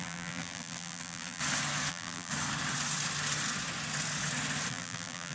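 Kubota DC-70 rice combine harvester cutting rice at speed: its diesel engine drones steadily, with a hiss over it that grows about a second in.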